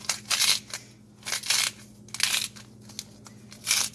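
Hand-twisted spice grinder grinding salt crystals: a series of short, gritty crunching scrapes, one with each twist of the grinder's head.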